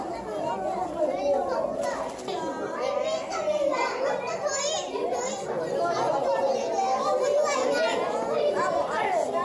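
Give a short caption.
A crowd of young children talking and calling out at once, many high-pitched voices overlapping throughout.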